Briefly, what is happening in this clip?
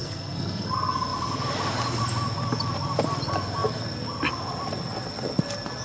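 Outdoor ambience around macaques.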